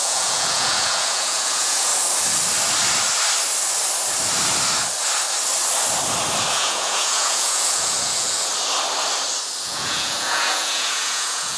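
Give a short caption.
Dry ice blaster running at maximum power: a loud, continuous hiss of compressed air and dry ice pellets blasting from the nozzle.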